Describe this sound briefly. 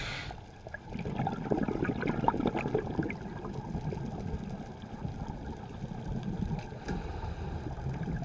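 Scuba diver breathing through a regulator underwater.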